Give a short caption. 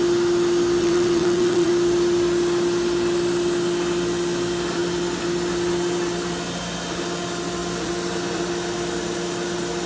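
Vemag HP10C vacuum stuffer running with a steady machine hum.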